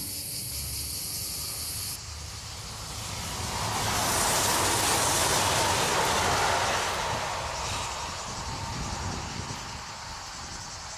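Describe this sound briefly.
Regional passenger train passing on an electrified line.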